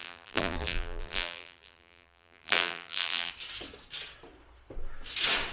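A closed old door being pushed and forced open: three loud spells of scraping and knocking, the first about half a second in, another around three seconds, the last near the end.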